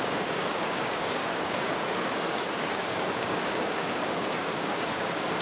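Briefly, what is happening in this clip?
Heavy rain falling steadily, an even hiss with no single loud strikes.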